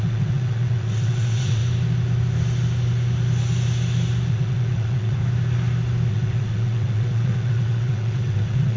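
Steady low hum of a Haas ST10 CNC lathe idling, with faint brief hisses about one and a half and three and a half seconds in.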